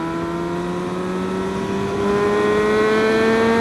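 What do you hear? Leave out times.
Inline-four sport motorcycle engine pulling steadily under acceleration, its note rising slowly and evenly through one long gear.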